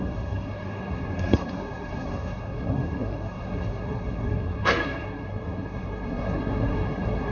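A short single toot of a vehicle horn about four and a half seconds in, over a steady low rumble of road traffic.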